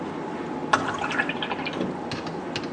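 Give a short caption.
Paintbrush rinsed in water and acrylic paint bottles handled.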